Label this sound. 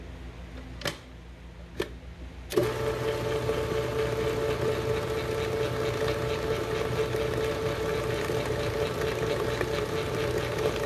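stand mixer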